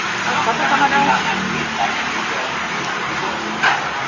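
Indistinct chatter of several people talking over a steady background of street noise, with a short sharp knock near the end.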